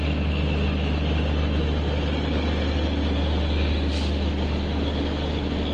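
Diesel locomotive engine running steadily: an even, deep drone with a few steady low tones under a haze of noise. A brief high hiss comes about four seconds in.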